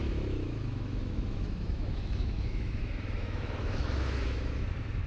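200 cc Chinese motorcycle running at road speed with rider and passenger aboard: a steady low engine drone under an even rush of road and wind noise.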